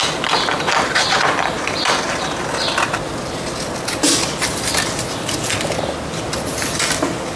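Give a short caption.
Scissors snipping through printer paper as words are cut out into strips.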